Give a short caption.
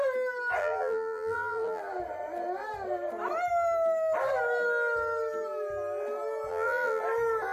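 An Alaskan Malamute and a Siberian husky howling together: a series of long howls, each sliding down in pitch, with short breaks between them.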